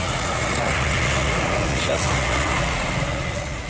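A bus passing on the road, its engine a steady low hum that swells in the first second and slowly fades.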